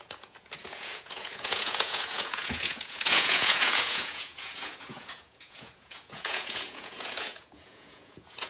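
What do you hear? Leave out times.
A paper sheet under a cake crinkling and rustling in several bursts as it is handled and pulled away by hand, with quieter gaps between.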